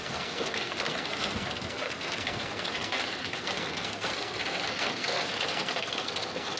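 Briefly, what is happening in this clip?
Steady rain: a dense, even hiss of many small drops.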